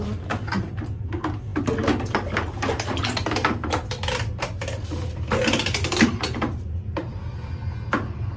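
Water splashing and dripping in a plastic basin as hands move a toy baby doll about in it: a run of quick, irregular clicks and splashes, busiest in the middle.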